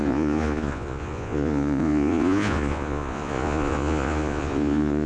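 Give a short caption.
Beta 300 two-stroke enduro motorcycle engine, revving up and falling back over and over as the rider works the throttle, with brief dips between the pulls.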